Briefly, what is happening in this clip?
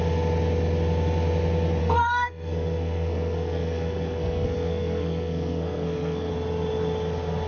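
Diesel engine of farm machinery running steadily at constant speed.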